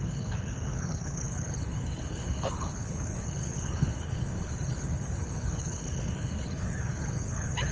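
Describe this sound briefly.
Outdoor summer ambience: insects chirping in a steady repeating rhythm.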